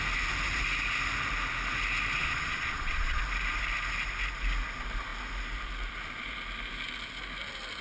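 Drift trike coasting fast down an asphalt road: a steady rush of wind on the microphone with the hiss of its wheels rolling on the pavement, easing off about halfway through.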